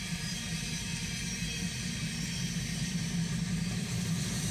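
Freight cars rolling past on the track: a steady rumble of steel wheels on rail.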